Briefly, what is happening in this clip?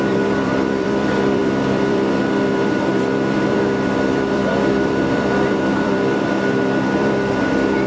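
Airbus A321-211 cabin noise during the climb after takeoff: the CFM56 turbofan engines drone steadily, heard from inside the cabin as an even rush with several constant hum tones.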